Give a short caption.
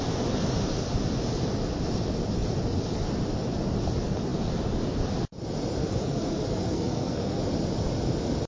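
Steady rushing of river rapids spilling over a weir, a continuous noise with no voices.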